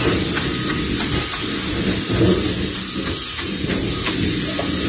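Near-quiet room tone with a few faint, scattered light ticks and rustles from small plastic toy horse figures being moved by hand over a soft fluffy floor.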